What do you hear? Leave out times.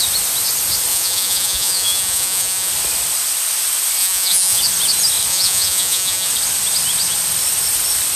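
Outdoor ambience of insects and birds: a steady high-pitched insect drone.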